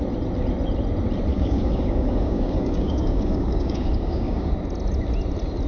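Steady low roar of airport noise, with faint high chirps scattered over it.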